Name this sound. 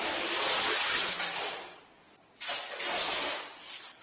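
adhesive tape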